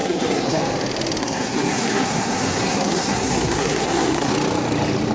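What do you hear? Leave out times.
Several racing go-kart engines running on track, their pitch rising and falling as they accelerate and brake through the corners, with more than one kart heard at once.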